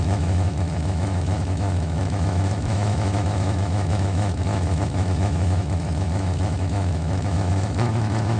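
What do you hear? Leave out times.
Glass-jar pulse jet burning alcohol: steady pulse combustion through the small hole in the lid makes a loud, continuous low buzz.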